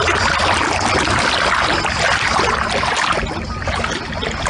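Shallow seawater splashing and sloshing around a foot kicking through it, easing off near the end into gentler lapping.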